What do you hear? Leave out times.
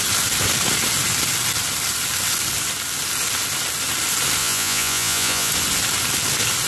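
Steak and bacon frying in a non-stick frying pan, a steady hissing sizzle with a few spits.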